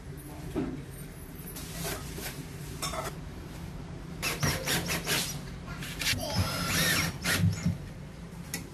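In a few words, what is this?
cordless drill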